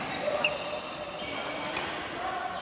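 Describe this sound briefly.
Badminton rackets hitting shuttlecocks on several courts at once: an irregular run of sharp pops, with players' voices in the background, echoing in a large hall.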